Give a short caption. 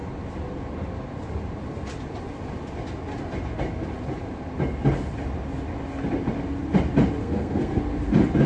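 Hankyu 7000 series electric train with IGBT field-chopper control, heard from inside the car. A whine climbs steadily in pitch as the train picks up speed.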